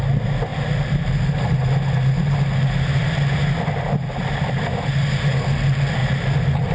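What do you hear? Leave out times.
A 2011 Subaru WRX's turbocharged flat-four engine running steadily and loudly as the car drives a dirt and gravel rally course, with road noise from the loose surface under the tyres.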